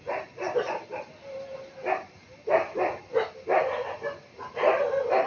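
An animal's short yelping calls, about a dozen in quick, uneven succession, with a brief steady whine a third of the way in.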